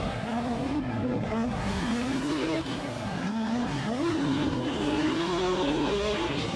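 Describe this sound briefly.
Drift car's engine revving up and dropping back again and again, with some stretches held at a steady high pitch, over the screech and hiss of tyres sliding sideways.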